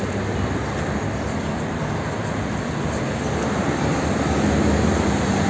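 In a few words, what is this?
traffic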